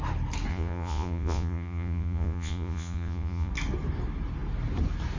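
A person chewing barbecue and collard greens, with soft, scattered wet smacks and clicks of the mouth.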